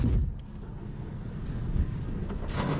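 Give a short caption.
Light knocks and handling noises.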